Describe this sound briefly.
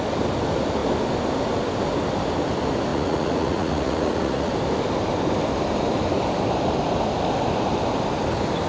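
Fast, muddy stream water rushing over a rocky riffle: a steady, even rush of running water.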